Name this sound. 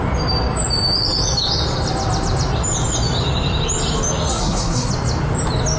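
bird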